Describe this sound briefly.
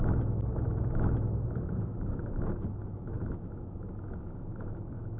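Truck's diesel engine running, with road noise, heard from inside the cab while driving.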